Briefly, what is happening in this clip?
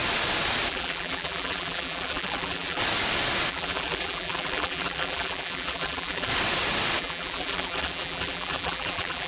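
Loud, steady hiss of static filling the whole sound, unchanging throughout, with faint steady hum tones beneath it.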